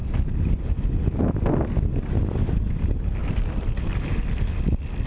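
Wind buffeting the microphone during a fast mountain-bike descent, with the tyres rumbling over a loose gravel and dirt trail and the bike rattling.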